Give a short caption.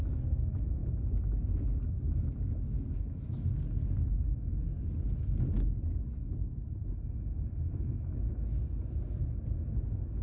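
Car driving slowly on a rough street, heard from inside the cabin.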